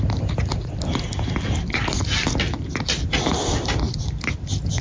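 Kitten eating from a small bowl: faint, irregular chewing and crunching clicks.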